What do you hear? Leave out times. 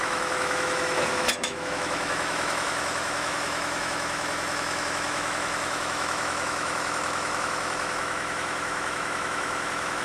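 Engine of a truck-mounted cable tool drill rig idling steadily.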